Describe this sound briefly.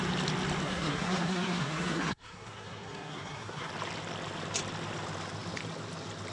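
Evinrude G2 outboard motor running steadily as the boat moves along, with water washing past the hull.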